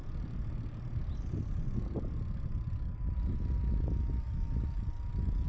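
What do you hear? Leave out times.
Riding an e-bike on a paved path: a steady low rumble of wind on the microphone and tyre noise.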